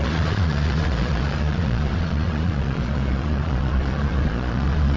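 Steady low rumble of city background noise, with faint voices of people nearby.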